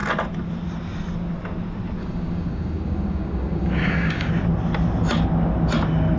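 A ratcheting torque wrench tightening a motorcycle's rear axle nut to 110, heard as a handful of sharp metal clicks: two near the start, then five more in the last three seconds. A steady low hum runs underneath.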